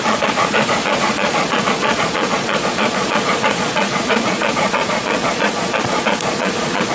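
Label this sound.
dog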